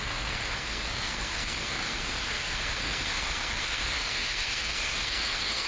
tamtamART.Taipei - Thunderstorm
Thunderstorm, Standing in the doorway, Sony PCM D50 + Soundman OKM II
中正區 (Zhongzheng), 台北市 (Taipei City), 中華民國, 23 June 2013, 16:18